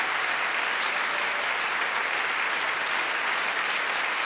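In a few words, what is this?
applause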